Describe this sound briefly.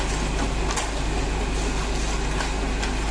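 A concrete mixer truck's diesel engine running steadily close by, with shovels and rakes scraping and clinking in wet concrete.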